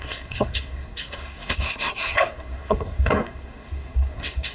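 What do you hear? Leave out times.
Kitchen knife slicing fat off a raw beef heart on a wooden cutting board. A few sharp knocks of the blade and hands on the board, with quieter scraping and slicing between them.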